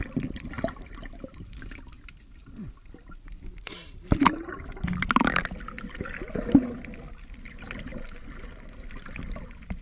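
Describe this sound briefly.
Water gurgling and sloshing around a camera held at and under the sea surface while snorkeling. The wash is irregular and muffled, with a few louder sloshes.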